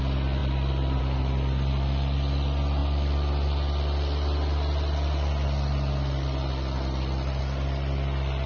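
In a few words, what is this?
tractor engine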